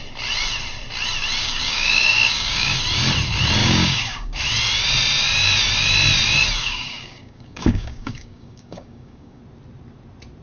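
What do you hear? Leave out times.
Corded electric drill with a stepped bit running and cutting a hole in a jar lid held in a bench vise.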